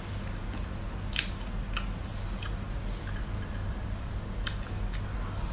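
Close-up eating sounds of a person biting into a coated ice cream bar on a stick: several short, crisp clicks and crunches spaced about half a second to a second apart. A steady low hum runs underneath.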